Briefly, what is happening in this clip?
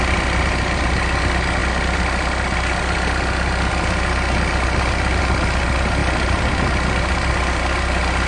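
Yanmar YT347 tractor's diesel engine running steadily, heard up close in the open engine bay.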